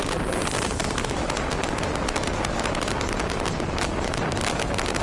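A 200 cc motorcycle running along under way, its engine and exhaust making a loud, steady rasp full of rapid crackling pulses.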